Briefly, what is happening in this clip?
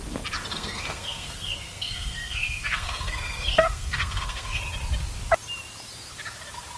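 Wild turkey tom gobbling.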